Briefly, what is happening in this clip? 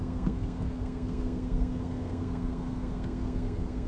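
A motorboat engine running steadily, a single even hum that holds throughout over a low rumble.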